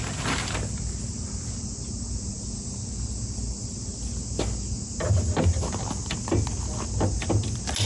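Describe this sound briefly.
Removable steering wheel of a Morgan 3 Wheeler being fitted onto its quick-release boss.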